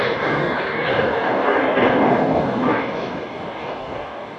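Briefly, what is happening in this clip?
Road traffic noise.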